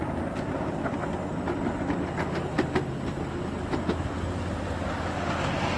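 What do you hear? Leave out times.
Model trains running on a layout: a steady rumble and whir of small motors and wheels on track, with scattered clicks of wheels over rail joints.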